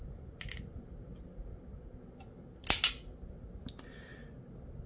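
Light clicks as a 1:64 scale diecast truck-and-car-hauler model is handled, with one sharper click about three seconds in and a short scrape about a second later. Fingers are working at a snap-off piece that is stuck on.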